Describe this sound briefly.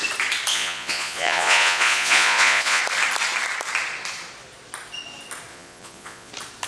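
Table tennis ball in a rally: sharp clicks of the celluloid ball bouncing on the table and struck by rubber-faced paddles, some with a short ping, over the chatter of a large hall.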